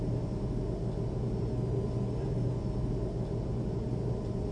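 Steady low hum and rumble with a few faint steady tones above it, unchanging throughout, with no distinct events.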